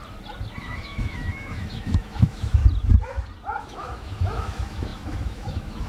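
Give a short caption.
Short animal calls, repeated in a few quick clusters, over low thumps and rumble.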